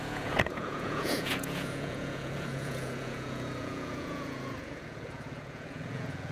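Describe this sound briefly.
Motorcycle engine running as the bike rides along at low speed.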